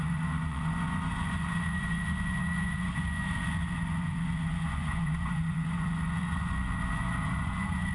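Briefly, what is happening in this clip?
Engine of an open-top, Seven-style lightweight sports car driven hard on a race track, heard from the open cockpit: a steady high-revving note that drops and climbs again a few times as the driver lifts off and shifts for corners, over constant wind and road noise.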